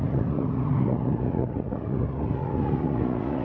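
Cessna 182Q Skylane's six-cylinder Continental O-470 engine and propeller at climb power, a steady drone as it passes low overhead after take-off.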